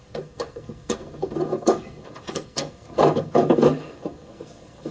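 Scattered light clicks and scrapes of a Phillips screwdriver and self-tapping screw against the 3D-printed plastic rain light housing and the inside of the tailgate as the screw is lined up with its hole. A denser run of clicks comes about three seconds in.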